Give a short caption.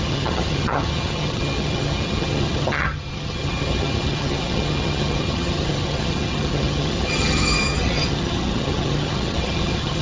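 Table saw running steadily while 2x4 boards are fed through it to cut rabbets.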